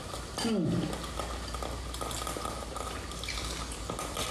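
Close-up eating sounds: noodles being slurped and chewed, with light clicks of a metal fork and chopsticks against ceramic bowls. A short falling 'mmm' of a voice comes about a second in.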